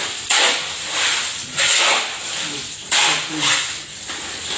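Shovels scraping and chopping through a wet sand-and-cement mix on a concrete floor, a rough scrape about every second.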